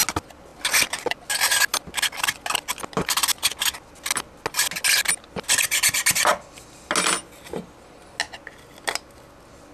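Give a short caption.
Utility knife and small file scraping at the edge of a hole in a plastic project-box faceplate, in quick repeated strokes, to widen it to fit a toggle switch's threaded post.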